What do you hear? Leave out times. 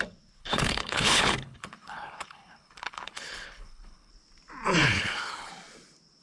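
Metal clinking and clattering as steel wire rope clips and locking pliers are handled against a bulldozer's steel winch cable while a cable loop is clamped.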